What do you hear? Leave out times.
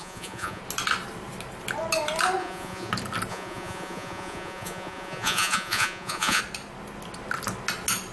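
A metal spoon stirs a clay-and-milk face-mask paste in a glass bowl, clinking rapidly against the glass. The clinks come in long runs.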